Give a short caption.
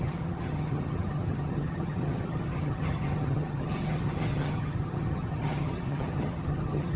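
Electric local commuter train running, heard from inside the car: a steady low rumble of wheels on rail with a steady hum, broken by scattered clicks and clacks from the wheels.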